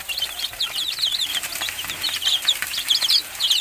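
A brood of young Rhode Island Red and native Darag chicks peeping nonstop, many short, high, falling cheeps overlapping one another.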